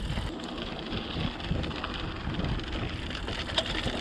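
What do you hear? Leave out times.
Hardtail mountain bike ridden over a rough, stony trail: tyres crunching on gravel and rocks and the bike rattling, a steady noise broken by scattered sharp clicks and knocks.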